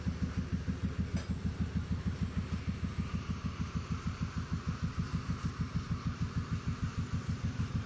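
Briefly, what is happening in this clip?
A stationary engine driving the sawmill runs steadily at a slow, even pace.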